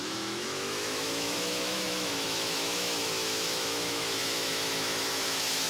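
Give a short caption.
Mini rod pulling tractor's supercharged V8 with open headers.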